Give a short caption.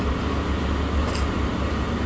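Scattered clinks of glasses, dishes and cutlery over a steady low hum.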